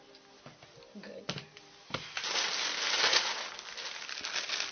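Clear plastic poly bag crinkling as a packaged garment is handled, starting about two and a half seconds in and carrying on steadily.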